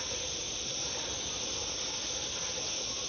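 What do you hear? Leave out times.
Steady high-pitched background hiss with a few faint ticks.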